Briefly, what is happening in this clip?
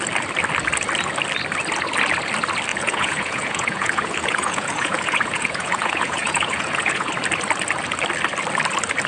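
A shallow river babbling over rocks: a steady, even rush of water with dense trickling and splashing.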